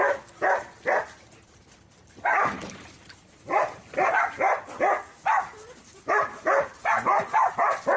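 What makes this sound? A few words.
dog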